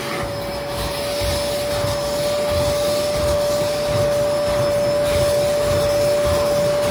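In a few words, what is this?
carpet cleaner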